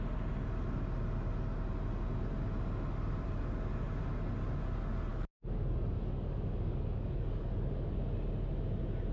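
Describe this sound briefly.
Tour helicopter's engine and rotor noise heard steadily inside the cabin in flight, with a deep rumble and a faint steady whine.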